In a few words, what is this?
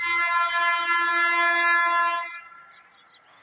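vehicle horn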